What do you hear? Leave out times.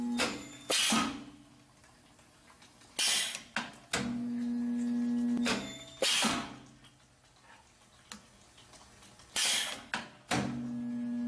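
Miller resistance spot welder making three spot welds on overlapping steel strips. Each weld goes the same way.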